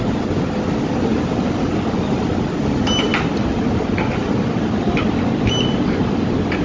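Steady mechanical hum of an OCA laminating machine, while its touchscreen gives three short beeps as buttons are pressed during a test of the newly fitted external vacuum pump. Right at the end comes a sharp click, the loudest moment, as the pump is switched on.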